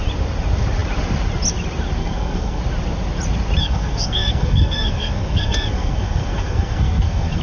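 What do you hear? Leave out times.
Outdoor ambience.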